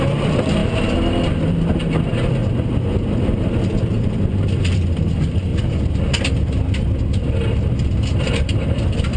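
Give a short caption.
Rally car's engine heard from inside the cabin, pulling with the revs rising and falling while gravel crackles and clatters under the car.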